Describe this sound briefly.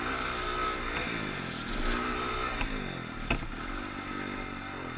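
Dirt bike engine being ridden around a motocross track, heard from on the bike, its pitch rising and falling over and over as the throttle opens and closes, with clattering from the bike.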